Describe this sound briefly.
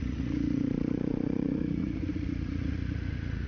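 Honda CRF250L's single-cylinder four-stroke engine running while the bike is ridden, its pitch climbing under acceleration and dropping off several times. Wind noise runs underneath.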